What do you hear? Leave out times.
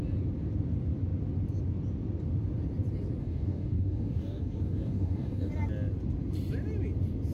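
Steady low rumble of airliner cabin noise, the engines and rushing air heard from inside the cabin at a window seat, with faint voices here and there.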